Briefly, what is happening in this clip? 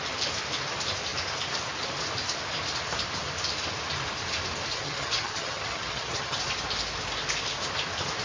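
Steady rain falling.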